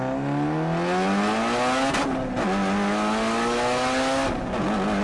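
Mitsubishi Lancer Evolution 8's turbocharged 4G63 four-cylinder engine accelerating hard at full throttle, heard from inside the cabin. Its pitch rises steadily, drops suddenly twice as it is upshifted, and climbs again after each shift.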